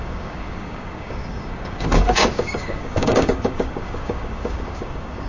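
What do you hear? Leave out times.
Door sounds against a quiet background.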